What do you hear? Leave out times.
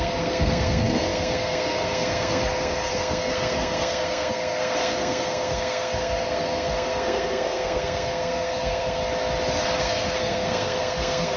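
Pressure washer running steadily while its wand sprays water at a truck's body: a constant hiss of spray over the machine's steady hum.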